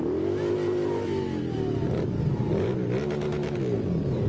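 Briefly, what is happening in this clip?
Harley-Davidson V-twin motorcycle engines running steadily in a slow parade, heard from one of the bikes.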